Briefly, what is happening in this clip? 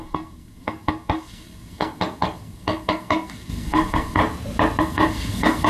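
Fingertips tapping on the back of a silicone iPhone case held in the hand, done to compare how a genuine Apple case and a counterfeit sound.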